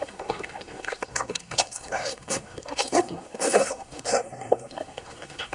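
Mouth sounds of a person biting and chewing chili-oil-dressed salmon slices pulled off a skewer: irregular short clicks and smacks, a few a second.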